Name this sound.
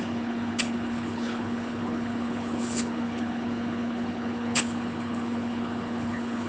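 electropolishing brush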